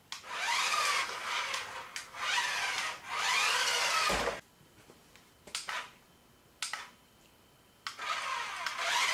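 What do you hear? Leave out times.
Small electric drive motors of a toy RC stunt flip car whining in short bursts, pitch rising and falling as it speeds up, spins and stops on a hard floor, with a couple of sharp knocks as it tumbles or hits something.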